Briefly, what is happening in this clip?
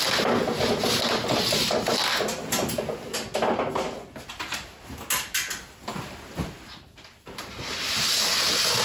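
Sheer tulle curtains rustling as they are pulled down, handled and piled up, with scattered light clicks and knocks in between.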